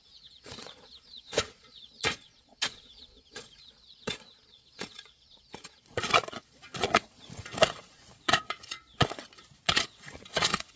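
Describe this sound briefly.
A hand hoe chopping into soil and dragging loose earth out of a trench.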